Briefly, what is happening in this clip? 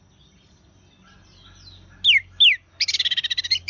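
Orange-headed thrush (anis merah) giving its ngeban call, loud and close.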